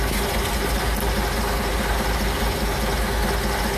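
Heavy diesel engine idling: a steady, low, even throb.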